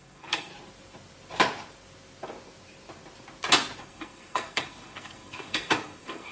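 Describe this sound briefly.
Irregular clicks and knocks, with a few louder ones, as the control module of a Sharp front-loading washing machine is worked free of its fasteners one by one.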